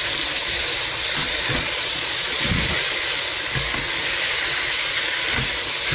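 Paprika-seasoned chicken thighs sizzling steadily as they brown in oil and butter in a stainless steel pot, with a few knocks as tongs turn the pieces.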